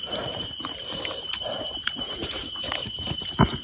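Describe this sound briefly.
Crickets or other night insects trilling on one steady high note.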